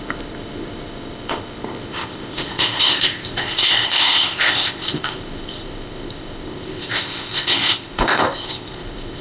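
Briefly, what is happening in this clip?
Tin snips cutting a thin steel drywall profile by hand: scattered snips and clicks with the light metal rattling.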